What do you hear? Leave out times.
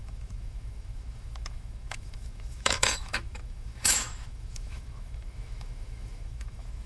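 Double-sided adhesive tape being slowly pulled out from under a laptop LCD panel.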